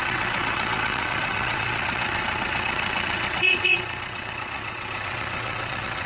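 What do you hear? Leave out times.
Branson 7845C tractor's diesel engine running steadily while its front loader lifts and tips a load into a trailer bed.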